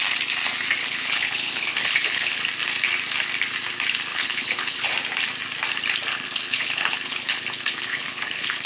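Tilapia pieces frying in hot oil in a pan: a steady sizzle with dense crackling and spitting throughout.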